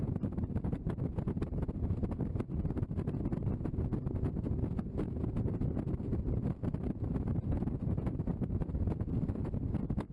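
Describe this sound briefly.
Steady wind buffeting on the microphone and road noise in an open-top Honda S2000 roadster at highway speed, with the four-cylinder engine's hum faintly underneath.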